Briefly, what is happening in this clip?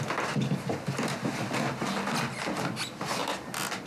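Small objects being handled at close range.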